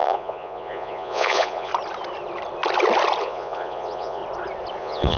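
Water splashing and sloshing in three short bursts as a released asp is held in the river shallows and then kicks free and swims off. A few sharp knocks near the end.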